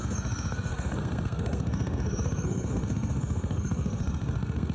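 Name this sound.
tractor engine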